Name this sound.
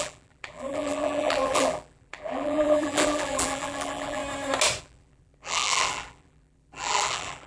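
RC car motor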